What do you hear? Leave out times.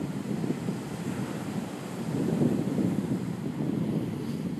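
Ocean surf washing up the beach and breaking against rocks, with wind buffeting the microphone.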